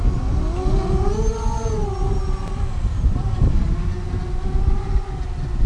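Vortex 250 FPV racing quadcopter's motors and propellers whining as it lifts off and flies low, the pitch rising, then falling and holding lower, over a low rumble of wind on the microphone.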